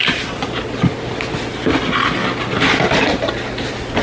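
Cardboard box being opened and handled: the lid and inner flaps scrape and tap against the box in a few short separate bursts, the loudest right at the start.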